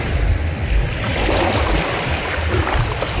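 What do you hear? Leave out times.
Sea surf.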